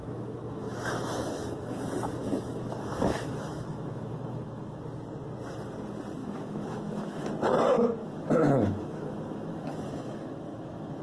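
A person coughing twice, about a second apart, a little after the middle.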